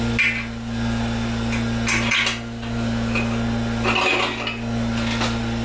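Three short bursts of sharp metallic clinks and rattles, a couple of seconds apart: hand tools and metal parts knocking against metal at an engine on its stand. A steady electrical hum runs underneath.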